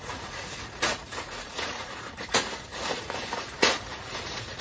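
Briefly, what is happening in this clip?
Tissue paper rustling and crinkling as it is pulled open by hand inside a cardboard box, with a few sharper crackles.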